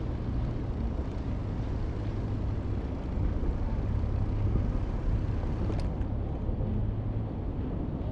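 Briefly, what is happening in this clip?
Wind rushing over an action camera's microphone during a bike ride, a steady low rumble.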